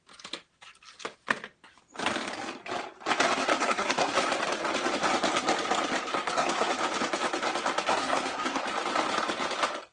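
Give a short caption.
Markers rattling together in a clear plastic tub as it is shaken.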